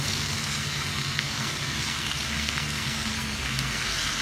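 Chopped green onions, leeks and red peppers sizzling in butter and oil in a large frying pan, a steady frying hiss while the vegetables soften. A low steady hum runs underneath.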